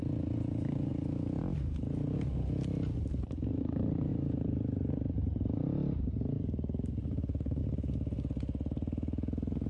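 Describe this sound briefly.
Yamaha WR 250 F four-stroke single-cylinder dirt bike engine running at low and middle revs on a trail ride. Its pitch rises and falls as the throttle is opened and rolled off, with clattering knocks from the bike over rough ground.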